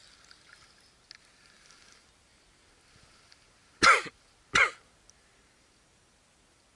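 A man coughs twice in quick succession, two short loud coughs about two-thirds of a second apart near the middle.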